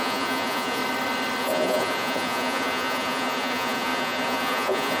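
Steady electrical hum with several fixed tones, and two faint brief handling sounds, one about two seconds in and one near the end.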